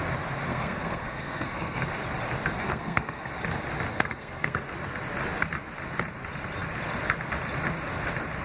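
R160B subway car running on the rails, a steady rumble of wheels and motors. From about two and a half seconds in, short, sharp clicks come through at irregular intervals.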